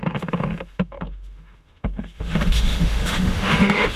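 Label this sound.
wind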